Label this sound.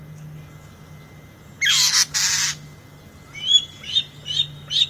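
mockingbird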